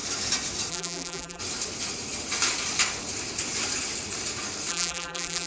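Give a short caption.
Wood hammer mill running, grinding logs and branches into sawdust: a loud, steady, dense noise broken by several sharper knocks spread through.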